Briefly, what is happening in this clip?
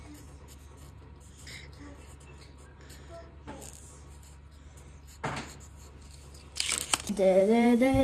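Pencil writing on paper in faint scratchy strokes.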